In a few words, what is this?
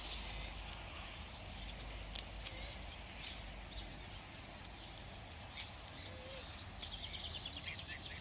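rustling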